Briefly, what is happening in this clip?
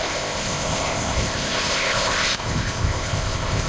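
Chinese cabbage stems sizzling in a hot wok over medium-high heat while a metal spatula stirs and turns them, with scattered clicks of the spatula against the pan.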